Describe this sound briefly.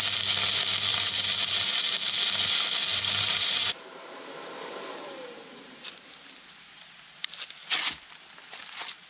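SUZUKID WELD-ON140 stick arc welder burning a mild-steel rod.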